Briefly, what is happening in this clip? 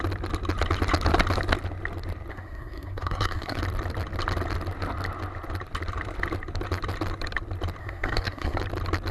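Mountain bike riding fast down a rough dirt trail: a constant clatter and rattle as it jolts over roots and rocks, with tyre noise and a steady low rumble.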